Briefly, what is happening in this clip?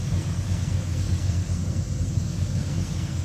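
Engine of a small Japan Coast Guard patrol boat running steadily as it cruises past, a low, even drone.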